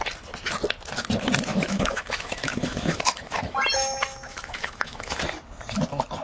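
A dog chewing and licking raw ostrich meat, with wet smacking and many short clicks. About three and a half seconds in, a brief rising chime plays.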